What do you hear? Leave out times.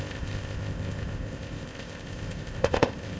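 Rain falling on a car, heard from inside the cabin over a steady low rumble, with a few light taps.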